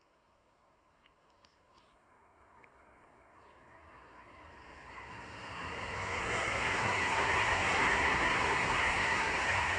Sound effects > Vehicles
German High-speed Train ICE passing sound
Two German highspeed trains type ICE 4 are passing. Recorded on a summer morning using a Rode wireless Go II sender close to Karlsruhe, Germany.
highspeed, passenger-train, railway